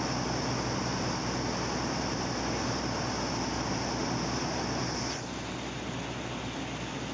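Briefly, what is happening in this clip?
Sightseeing boat's engine running steadily under the rush of its churning wake and wind.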